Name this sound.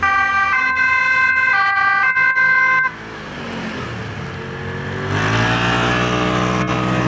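snowmobile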